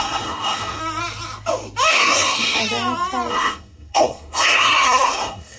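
Baby girl crying in three long sobbing wails, each falling in pitch, upset at having her ears pierced.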